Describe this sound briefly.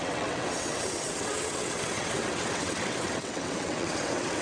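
Freight cars of a mixed freight train rolling past close by: a steady, loud rush of steel wheels on the rails, with thin, high wheel squeals coming and going.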